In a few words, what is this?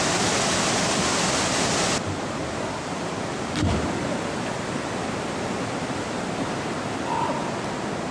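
ambience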